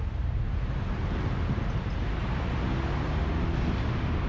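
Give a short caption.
Car driving on a city road: a steady low rumble of engine and road noise, with wind rushing over the microphone.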